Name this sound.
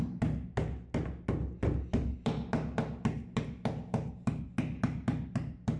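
meat pounder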